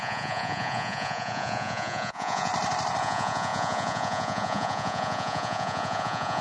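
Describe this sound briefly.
Single-cylinder diesel engine of a two-wheel power tiller running steadily with a fast, even putter while it tills a field.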